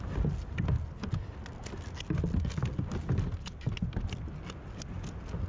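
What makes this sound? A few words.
lobster handling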